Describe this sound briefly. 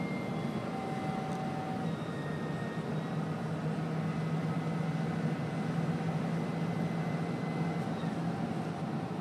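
6.7-litre Power Stroke turbodiesel V8 of a Ford F-550 running at cruise, heard from inside the cab, with a high turbocharger whine over the engine drone and road noise.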